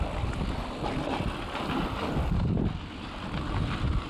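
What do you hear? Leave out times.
Wind buffeting the microphone over the rumble of mountain-bike tyres rolling on a dirt trail.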